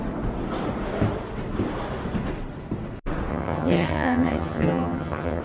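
Suitcase wheels rolling with footsteps along a hard corridor floor. After a brief break, a person's voice, wordless and swooping up and down in pitch, is heard around the middle.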